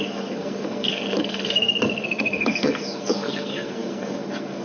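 Woodland kingfisher calling: a short high note, then a long rattling trill that slides slowly down in pitch, followed by a few quick downward-sliding whistles. A few faint snaps sound in the background.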